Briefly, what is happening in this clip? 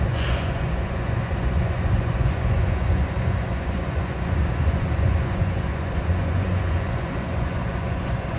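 Kyoto Tango Railway KTR300 diesel railcar idling, with two short hisses of released air.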